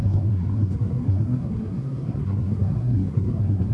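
Steady low rumble of a car being driven, heard from inside the cabin: engine and road noise with no sharp events.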